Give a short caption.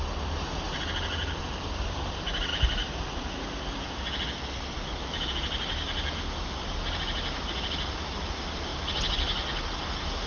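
Frog calling.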